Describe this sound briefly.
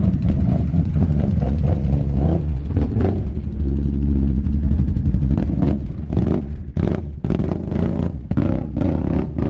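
Can-Am Outlander XMR 850 ATV's V-twin engine revving hard through deep mud, its pitch rising and falling with the throttle as the tires churn and sling mud.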